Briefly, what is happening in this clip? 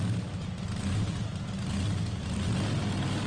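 Pulling truck engine running, a loud, steady low rumble that swells slightly now and then.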